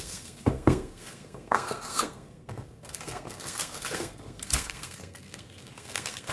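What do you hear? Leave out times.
Foil trading-card packs crinkling and tearing open as they are pulled from a cardboard hobby box.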